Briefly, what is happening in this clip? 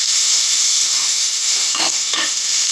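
Onions, tomato and green chillies sizzling in hot oil in a non-stick kadai while being stirred, the spatula knocking and scraping against the pan at irregular moments.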